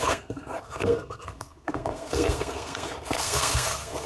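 Cardboard box flaps being pulled open and rubbed by hand, a rustling scrape, with one sharp knock about a second in.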